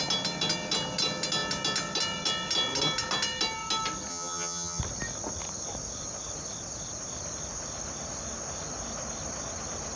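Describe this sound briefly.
Railroad grade-crossing bell ringing in rapid, evenly spaced strokes.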